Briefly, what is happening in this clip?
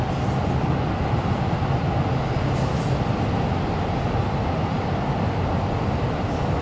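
Steady low rumble of city vehicles.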